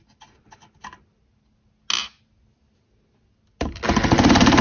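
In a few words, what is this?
cordless drill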